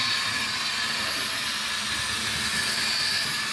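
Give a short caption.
Model Power D&RG Bumble Bee HO-scale electric model train running on its track: a steady whirring hiss from the small motor and wheels on the rails, swelling and fading slowly.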